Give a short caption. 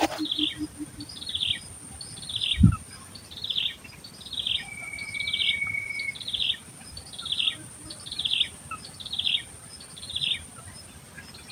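A bird calling over and over in the background.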